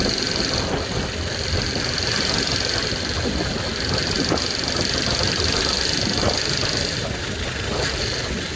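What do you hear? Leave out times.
Motor scooter engine running steadily while riding at cruising speed, with a low rumble of wind on the microphone.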